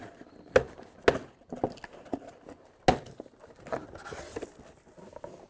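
Cardboard shipping case being opened by hand: irregular knocks and scrapes as the flaps are pulled apart and folded back, the sharpest knock about halfway through, with a short papery rustle after it.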